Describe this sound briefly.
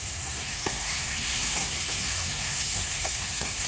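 Chopped onion, garlic and tomato sizzling steadily in hot oil in a ceramic-coated frying pan. A wooden spatula stirs them, giving frequent light taps and scrapes against the pan.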